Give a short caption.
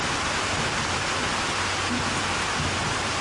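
A steady, even rushing hiss with no pitch, with a few faint soft knocks.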